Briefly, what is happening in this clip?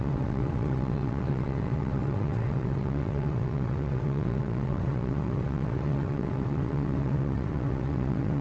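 Steady cabin noise inside an Embraer E190 in flight: its General Electric CF34 turbofans and the airflow make an even, deep rush with a steady low hum.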